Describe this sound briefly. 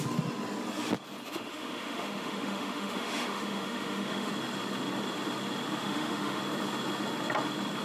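American Pacemaker geared-head lathe running steadily under power, its motor and headstock gears turning with oil splashing through them.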